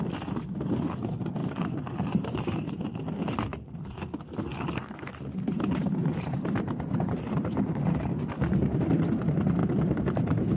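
Penny board wheels rolling fast over a footbridge deck: a steady low rumble with many small clicks as the wheels cross the deck's joints, easing off a little in the middle and louder again for the second half.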